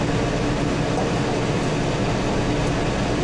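Blackstone air fryer running: a steady whirring hiss with a faint hum.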